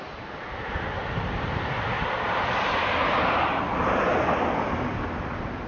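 A vehicle passing by: a broad rushing noise that swells to a peak about three to four seconds in, then fades away.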